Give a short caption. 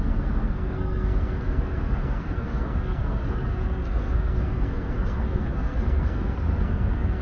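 Steady street traffic: a continuous rumble of cars passing on a busy city road.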